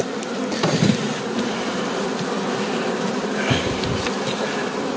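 Carpathian honeybees (Bukovynka line) buzzing steadily over an opened hive, the continuous hum of many bees at once while the frames are exposed.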